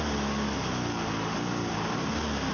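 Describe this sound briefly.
Yamaha Mio Sporty scooter's single-cylinder four-stroke engine running and being revved by hand on the throttle: a few small blips.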